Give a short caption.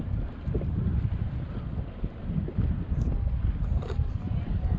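Wind buffeting the microphone on an open boat deck.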